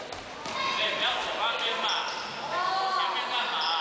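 Youth basketball game in an indoor gym: a basketball bouncing on the court and sneakers squeaking as players run, under children shouting.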